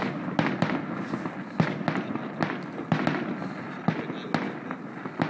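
Fireworks display: about a dozen sharp bangs of aerial shells bursting at uneven intervals, some in quick pairs, over a steady background hiss.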